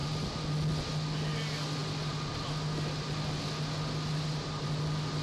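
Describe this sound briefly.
Motorboat engine running at a steady cruising speed, a constant low hum with a thin steady whine above it, over a continuous rush of wind and water.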